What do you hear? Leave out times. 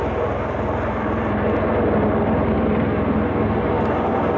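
Bell Boeing V-22 Osprey tiltrotor flying in helicopter mode, coming in to land.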